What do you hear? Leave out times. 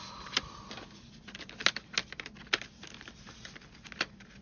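Handling a metal pencil tin of Spectrum Noir ColourBlend pencils: the lid is opened and closed amid scattered clicks and taps of metal.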